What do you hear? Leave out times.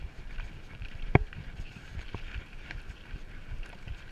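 Mountain bike rolling along a gravel track: steady tyre crunch and rattle, with a few sharp knocks as the bike jolts over bumps.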